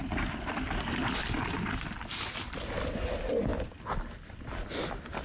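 Mountain bike clattering as it rolls fast over rough trail: tyres on dirt and rock with a run of sharp, irregular knocks and rattles from the bike, over a steady low rumble.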